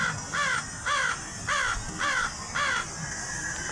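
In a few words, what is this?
crow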